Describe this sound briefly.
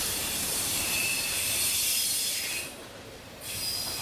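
Double-stack intermodal freight cars rolling past on steel rails: a steady rumble and clatter of wheels on track, with short high-pitched wheel squeals coming and going several times.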